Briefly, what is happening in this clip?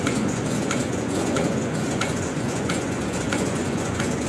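Factory conveyor machinery running steadily, with a regular clicking from the overhead trolley line.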